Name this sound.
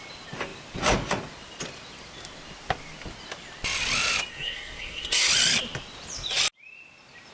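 knocks, birds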